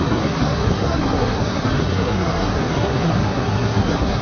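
Steady rushing noise of wind buffeting the microphone over a flowing, flood-swollen river.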